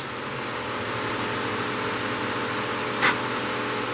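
Steady whir of an electric shop fan. Two light clicks at the start and a brief scrape about three seconds in come from tools and carburetor parts being handled on the bench.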